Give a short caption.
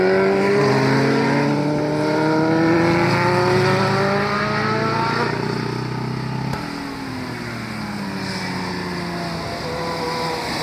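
Sport motorcycle engines on a hairpin road.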